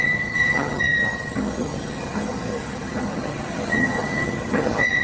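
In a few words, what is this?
escalator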